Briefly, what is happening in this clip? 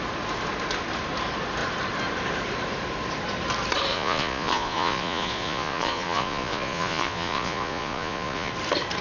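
A tennis rally.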